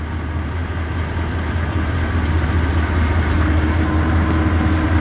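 Vehicle driving along a paved road: a steady low rumble of engine and road noise that slowly grows louder, with a couple of light clicks near the end.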